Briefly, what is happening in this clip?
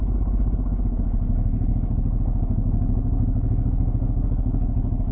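Ducati Multistrada DVT's V-twin engine running as the motorcycle is ridden.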